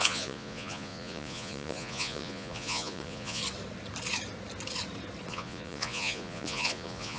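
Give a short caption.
A big dog crunching and chewing apple pieces, a string of irregular wet crunches.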